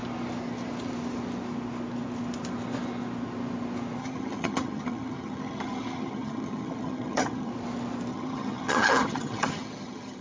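Steady low hum with a few light clicks, and a brief rustle near the end, from hands working at the edge of an iMac's aluminium housing, peeling off the old display adhesive strip.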